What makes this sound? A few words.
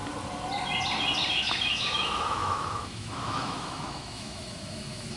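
bird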